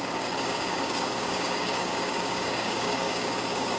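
Steady mechanical whir and hum of a running 8 mm film projector.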